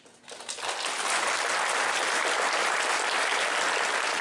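Audience applauding: dense clapping that starts about half a second in, quickly builds to full strength and holds steady.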